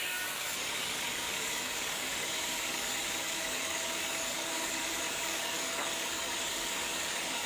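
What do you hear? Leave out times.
Vertical band sawmill running steadily, its blade cutting lengthwise through an old teak log. The noise shifts in tone a few times as the cut goes on.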